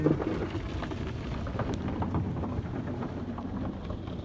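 Spray from a touchless PDQ LaserWash 360 Plus car wash hitting the car's roof and windows during the wax-shine application, heard from inside the cabin as a steady rain-like rush with many small ticks over a low hum.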